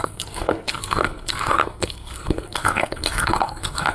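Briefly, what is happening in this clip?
Close-up chewing and crunching of broken clay pieces in the mouth: a rapid, irregular string of crisp crunches with short pauses between bites.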